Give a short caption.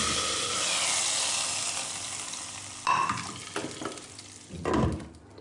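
A hot desi-ghee tadka of fried onions, whole red chillies and cumin poured into a pot of boiled chana dal.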